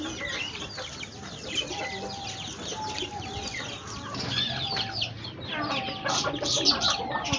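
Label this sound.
rooster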